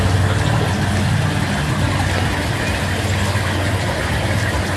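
Steady low hum and hiss of background noise, with no distinct events.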